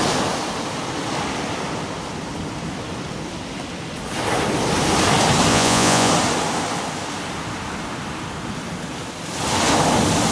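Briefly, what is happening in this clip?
Sea surf breaking on the shore.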